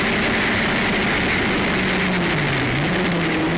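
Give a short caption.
Onboard sound of a Formula Campus single-seater race car's engine at speed: held at high revs.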